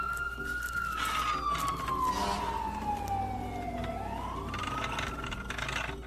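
Siren wail for a toy fire truck: one slow rise, a long fall and a rise again, with a few short bursts of noise along the way.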